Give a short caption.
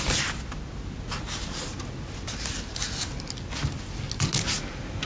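Scattered rustling and clicking handling noises close to the microphone.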